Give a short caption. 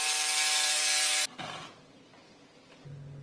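Bosch corded jigsaw sawing through a board, the blade rasping steadily.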